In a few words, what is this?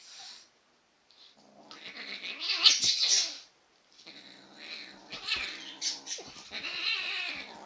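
cat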